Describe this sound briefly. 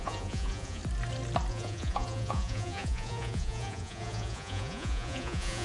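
Chopped chili, garlic and shallots sizzling in hot oil in a wok while a wooden spatula stirs them, with light scrapes and knocks against the pan.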